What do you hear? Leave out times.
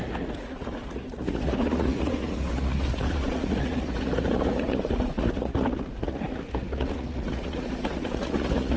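A full-suspension mountain bike running fast down a rough dirt trail: tyres roll over dirt, and the chain and frame rattle over roots and rocks, with a steady hum underneath. Wind buffets the microphone with a low rumble.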